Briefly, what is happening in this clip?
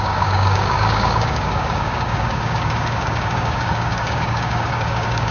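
Bizon Z056 combine harvester's six-cylinder diesel engine idling steadily.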